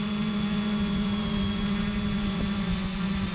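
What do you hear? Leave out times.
A small drone's electric motors and propellers spin up and lift off, making a loud steady buzz.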